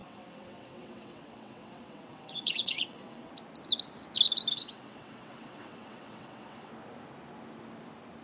Soundscapes > Nature
young robin closeup
A young robin sings 6 times Close-up, mic is 2 meters from the bird Background are a kind of fan, a faraway chainsaw and pink flamengo at the end.
robin, field-recording, bird, close-up